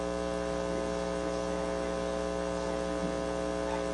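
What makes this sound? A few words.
mains hum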